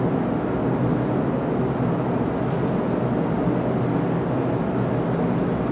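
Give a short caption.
Steady background hum and hiss with no events: the room tone of the voice-over recording between narrated lines.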